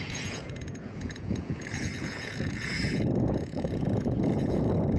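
Fishing reel being cranked, its handle and gears turning as line is wound in on a hooked fish.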